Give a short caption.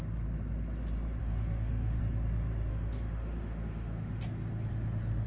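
Boat engine droning steadily at a constant pitch, with a few faint clicks now and then.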